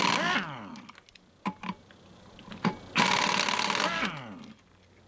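Air impact wrench spinning loosened lug nuts off a wheel: two bursts of rapid rattling hammering, each about a second long, with the tool's whine falling in pitch as it winds down. A few light clicks come between the bursts.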